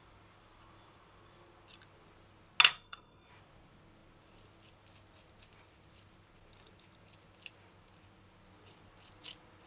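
A table knife clicking and scraping against a ceramic plate as boiled salt codfish is scraped of its skin and scales and picked over for bones, with one sharp knock just under three seconds in and light scattered clicks after it.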